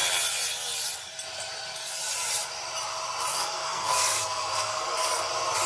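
Steel tube pressed against the spinning disc of an electric abrasive chop saw, grinding in about six short, harsh bursts at irregular gaps over the saw motor's steady hum.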